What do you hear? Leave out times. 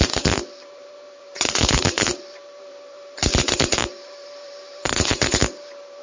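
MIG welder laying a lap weld on sheet steel in short dabs, "dab, dab, dab".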